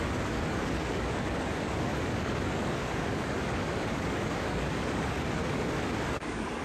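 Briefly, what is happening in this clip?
Steady rushing noise of falling water from the Ausable River's waterfalls.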